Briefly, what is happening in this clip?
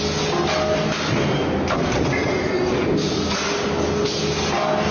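Stamping press running a multi-station transfer die, with repeated heavy metallic strokes of the press and transfer over a steady machine hum.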